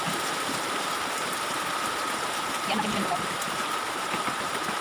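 A steady rushing hiss with a faint, even high whine running through it. Brief faint voice-like sounds come about three seconds in.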